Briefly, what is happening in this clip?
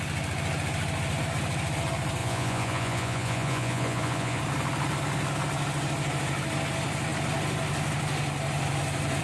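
Sawmill band saw running steadily as it cuts through a large log, with a held tone over its hum.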